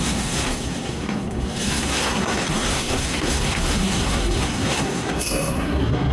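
Thin plastic carrier bag rustling as it is hooked over a door handle, over a steady background hiss. A short, sharp ringing sound comes about five and a half seconds in.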